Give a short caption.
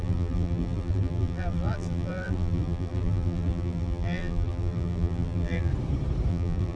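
Steady low rumble of a Freightliner semi truck cruising on the highway, engine and road noise heard from inside the cab.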